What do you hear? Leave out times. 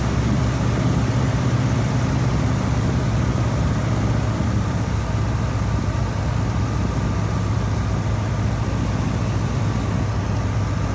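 Light aircraft's engine and propeller droning steadily in flight, heard from an open cockpit with wind rushing past.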